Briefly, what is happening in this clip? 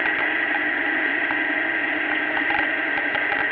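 Motorcycle engine running steadily at cruising speed, heard from the bike itself, with wind and road noise over the camera.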